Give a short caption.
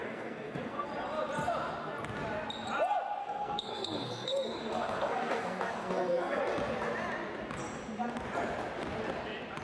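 Basketball game sound in a gymnasium: a basketball dribbling on the hardwood floor, sneakers squeaking in short high chirps, and spectators' voices, all echoing in the large hall.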